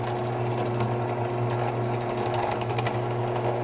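Benchtop drill press motor running at a steady hum, spinning a shotshell roll crimper.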